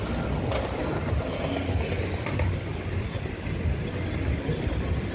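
Wind rumbling on the microphone over ocean surf breaking on a beach, with two brief clicks, about one and two and a half seconds in.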